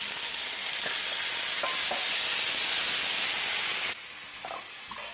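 Sliced onion, bell pepper and zucchini sizzling loudly in hot olive oil in a cast iron pan, with a couple of light clicks. The sizzle drops off abruptly about four seconds in.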